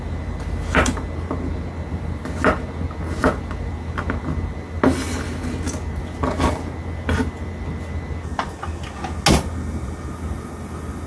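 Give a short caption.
Kitchen knife cutting garlic cloves on a wooden cutting board.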